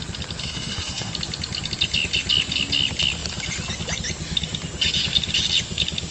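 A fast, high-pitched chirping chorus of wild animals, rising in two louder clusters about one and a half and four and a half seconds in, over a faint low rumble.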